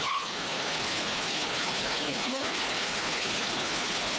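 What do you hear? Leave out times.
Steady, loud rush of river water pouring over a concrete weir and churning in the white water below it.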